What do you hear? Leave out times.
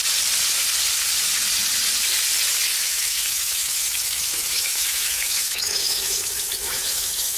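Coated chicken drumsticks deep-frying in hot oil in a metal wok.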